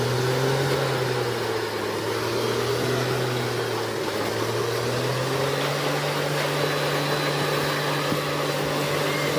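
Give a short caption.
Heavy diesel engine of a truck-mounted borewell drilling rig running under load.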